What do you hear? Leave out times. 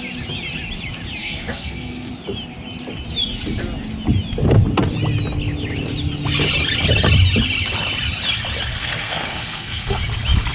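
Dawn chorus of many songbirds around a lake.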